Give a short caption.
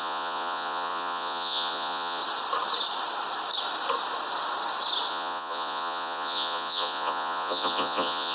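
Many small songbirds chirping continuously: a dense run of short, high-pitched chirps over a steady background rush.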